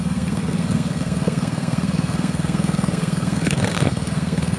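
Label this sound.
motorcycle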